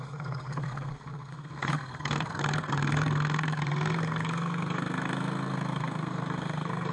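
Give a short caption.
Wheel Horse garden tractor engine idling steadily.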